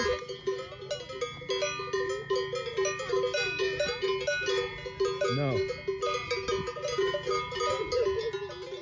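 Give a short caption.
Many cowbells hanging from the collars of grazing cattle, clanking and ringing irregularly in an overlapping jumble.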